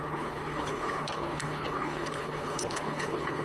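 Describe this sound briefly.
Scattered sharp clicks and light metal taps from a ratchet wrench and hand tools being worked on the engine while cooling hoses are fastened, over a steady low hum.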